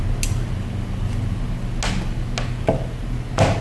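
Scattered light clicks and taps of a precision screwdriver and small parts handled on an iPhone 6 display assembly, about five in all, the sharpest about three and a half seconds in, over a low steady hum.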